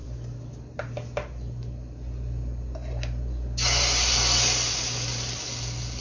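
A few light utensil clicks, then about four seconds in a sudden loud sizzle as pancake batter is ladled into a hot oiled wok, the sizzle carrying on steadily.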